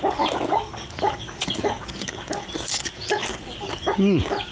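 Chickens clucking, a run of short calls with a longer falling call about four seconds in, over scattered sharp ticks.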